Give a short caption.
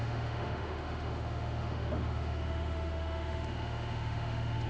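Diesel engine of a freshly serviced JCB backhoe loader running steadily while the machine is driven and tested.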